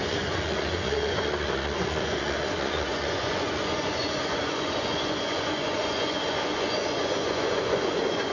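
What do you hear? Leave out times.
Freight cars of a Canadian National manifest train rolling past close by: a steady rumble and clatter of steel wheels on the rails.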